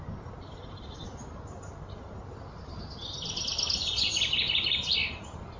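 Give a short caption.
Birds singing and chirping outdoors.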